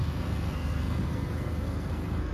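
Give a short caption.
Road and engine noise heard from inside an open-sided auto-rickshaw in heavy traffic: a steady loud rumble with car and motorbike horns honking now and then.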